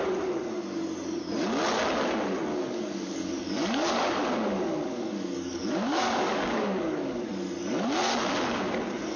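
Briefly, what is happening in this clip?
McLaren 650S twin-turbo V8 blipped repeatedly at a standstill through a valvetronic, catless Fi Exhaust with catless downpipes.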